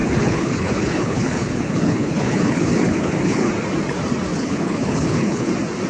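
Steady rushing of wind on the microphone over choppy open water, with waves breaking and lapping.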